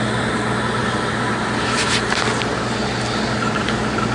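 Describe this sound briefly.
Steady low hum of packaged rooftop HVAC units running, over a constant machine drone.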